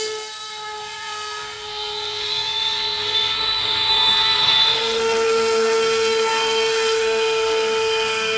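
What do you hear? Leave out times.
Electric motor and 10x6 APC propeller of a Ritewing Z3 flying wing running under power, a steady high whine.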